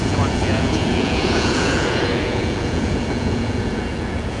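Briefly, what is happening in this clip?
A Virgin Trains Class 390 Pendolino electric train running into the platform.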